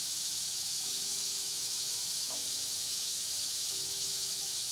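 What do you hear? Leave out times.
Sea scallops searing in butter in a hot skillet: a steady, even sizzle.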